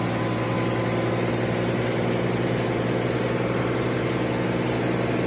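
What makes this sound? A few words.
tractor engine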